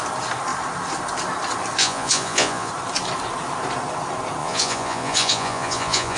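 Screwdriver turning out one of the two screws that hold a uPVC window handle: a scatter of light, irregular metal clicks, several in quick succession near the end.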